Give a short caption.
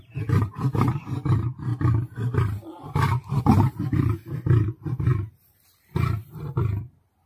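Lion roaring.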